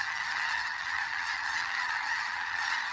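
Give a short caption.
A huge flock of snow geese calling without pause, a dense clamour of countless overlapping honks.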